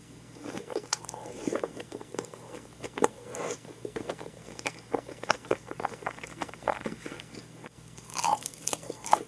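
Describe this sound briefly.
Close-miked eating: steady chewing and mouth clicks, with crunchy bites into fried chicken wing drumettes.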